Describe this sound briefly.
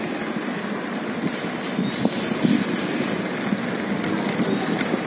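Outdoor ambience of a quiet city street.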